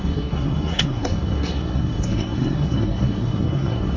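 Chef's knife working through a raw whole chicken on a wooden butcher block, giving a few short sharp clicks, the loudest about a second in. A steady low hum of kitchen ventilation runs underneath.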